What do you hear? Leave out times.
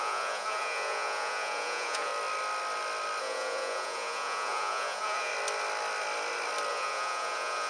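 Small electric motors of a G-scale model sawmill whirring steadily as the motorized carriage carries a log toward the saw blade.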